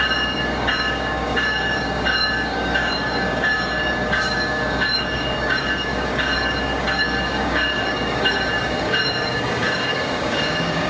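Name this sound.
electric locomotive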